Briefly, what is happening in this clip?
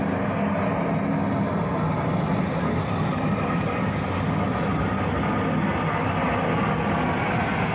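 A large wheeled street-theatre machine moving through a crowd, a steady mechanical rumble, with crowd chatter underneath.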